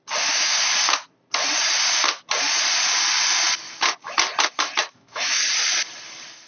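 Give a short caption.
Bosch GSR 12-2 cordless drill motor test-run on a converted lithium battery whose discharge is now wired directly past the BMS. It runs in a series of trigger pulls.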